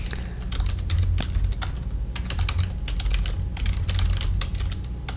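Typing on a computer keyboard: a quick, uneven run of key clicks as a sentence is typed, over a steady low hum.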